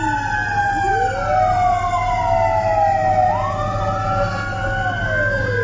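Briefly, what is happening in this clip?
Several fire truck sirens wailing at once, out of step with each other.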